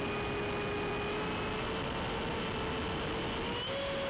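Electric ducted-fan jet heard from a camera mounted under its nose: a steady fan whine under a heavy rush of air. Near the end the whine rises a little in pitch.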